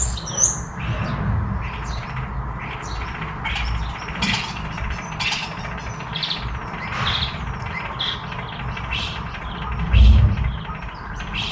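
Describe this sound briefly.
Small birds perched on a pipe on the outside wall chirping and twittering.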